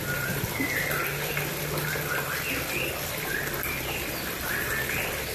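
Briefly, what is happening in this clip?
Water pouring from an inlet pipe into a fish pond, a steady splashing.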